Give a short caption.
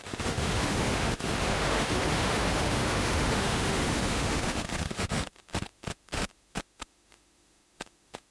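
Radio static from the analog FPV video link as its signal breaks up.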